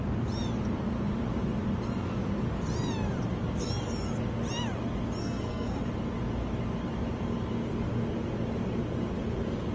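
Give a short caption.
Kittens meowing in short, very high-pitched calls that rise and fall, coming in several runs, over a steady low background hum.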